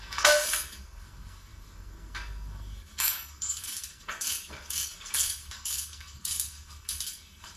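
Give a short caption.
Handling sounds from unwrapping and hoisting a motorcycle engine.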